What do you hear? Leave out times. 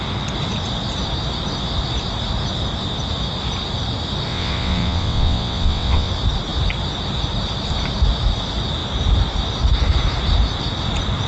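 A steady chorus of crickets chirping in a continuous high band.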